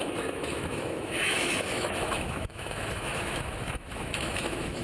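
Loud continuous rumble with wind buffeting the microphone as a steel water tower felled by explosive charges topples and comes down. The noise drops out abruptly twice, around the middle.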